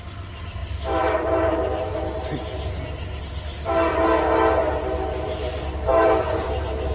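Multi-chime air horn of an approaching Norfolk Southern diesel locomotive sounding two long blasts and then a short one, over a steady low rumble.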